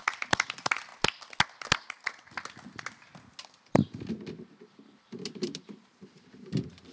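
Irregular sharp clicks and taps for about four seconds, with one louder knock a little after three and a half seconds in. Low, muffled voices follow.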